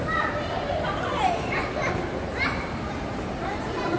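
Children's high-pitched voices calling out several times over the steady crowd noise of a busy shopping-mall concourse.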